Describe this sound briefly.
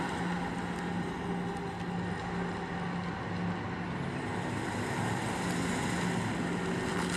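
1957 Ford Fairlane 500's engine and exhaust running at a low, steady note as the car drives slowly past and away.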